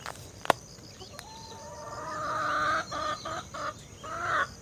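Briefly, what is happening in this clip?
Domestic chickens clucking in repeated short runs.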